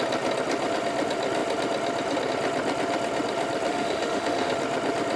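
Pfaff Ambition 610 sewing machine running steadily at a rapid, even stitch rate while stitching out a decorative loop-the-loop quilting stitch.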